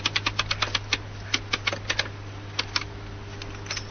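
Ratchet of a Webster mainspring winder clicking as a clock mainspring is let down by its crank: a quick run of sharp clicks that thins out after about a second and a half to a few scattered clicks, over a steady low hum.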